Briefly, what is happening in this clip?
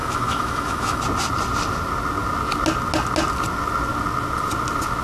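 Dry powdered soup mix sliding out of a paper cup into a ceramic bowl with a soft, crackly rustle.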